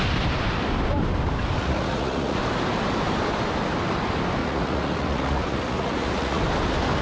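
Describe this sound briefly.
Ocean surf washing up the beach in the shallows, with wind rumbling on the microphone.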